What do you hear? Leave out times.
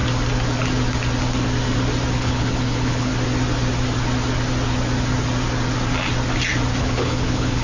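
A steady low mechanical hum runs throughout.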